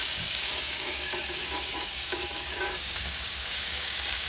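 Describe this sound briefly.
Bacon and sausage links sizzling steadily on a hot flat-top griddle, with two sharp taps standing out along the way.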